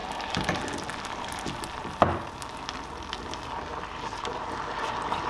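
Coconut milk hitting a hot saucepan of melted ghee, dissolved sweetener and toasted pecans, sizzling with many small crackles while a silicone spatula stirs it. A single sharp knock about two seconds in.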